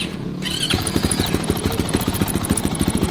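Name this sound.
motorcycle engine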